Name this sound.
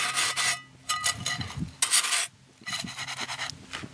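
fry pan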